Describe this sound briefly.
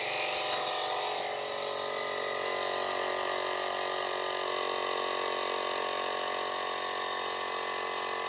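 Small compressor of a cordless air inflator running, pumping up towards its 50 PSI setting.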